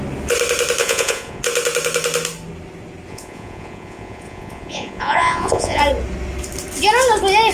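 Battery-powered gel blaster's motor and gearbox cycling in two bursts of just under a second each, a rapid buzzing rattle of about a dozen pulses a second, fired dry before its gel-ball magazine is attached.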